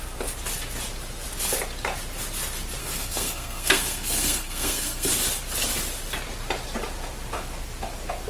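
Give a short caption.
Small paint roller working wet oil-based green enamel onto a canvas canoe hull.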